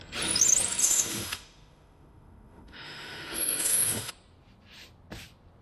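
A power drill run in two short bursts of about a second each, followed by a few light clicks.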